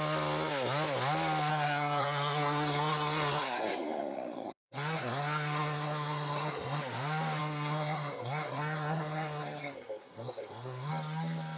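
Two-stroke chainsaw running steadily, its pitch dipping briefly several times as it takes load in the wood. The sound breaks off for a moment about five seconds in and then resumes.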